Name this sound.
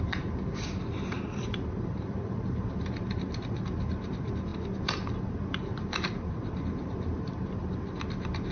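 screw scraping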